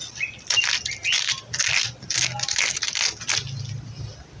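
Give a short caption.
Metal spoon scraping the jelly-like pulp and seeds out of a halved horned melon (kiwano) onto a plate of rice.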